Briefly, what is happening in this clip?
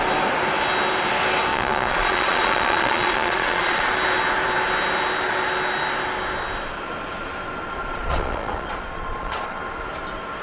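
All Nippon Airways Boeing 777-200ER's twin jet engines at takeoff thrust as it lifts off and climbs out: a loud, steady jet roar with high whining tones that slowly fades.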